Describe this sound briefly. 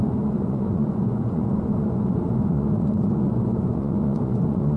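Steady road and engine noise heard inside the cabin of a moving car, a low hum with tyre rumble, broken by a few faint clicks.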